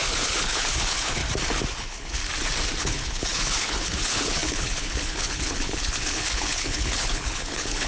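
Enduro motorcycle running along a rough trail, its engine under heavy wind rumble on the microphone, with a few knocks from the bumpy ground.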